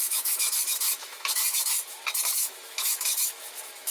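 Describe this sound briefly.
Workshop hand work on a cabinet box: a run of short rubbing and scraping strokes.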